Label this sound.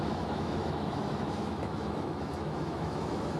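vehicle interior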